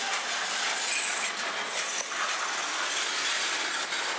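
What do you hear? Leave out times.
Intermodal freight train of container flat wagons rolling past at low speed as it departs, the wheels clattering steadily on the rails. Faint high wheel squeals come through now and then.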